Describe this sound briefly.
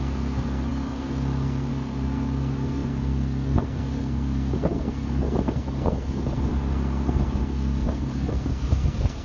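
Small aluminum boat's outboard motor running at a steady speed, with wind and rushing water over it.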